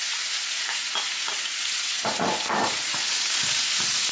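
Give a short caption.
Red and green onions with garlic and ginger sizzling in hot oil in a frying pan: a steady high hiss. A spoon stirs them.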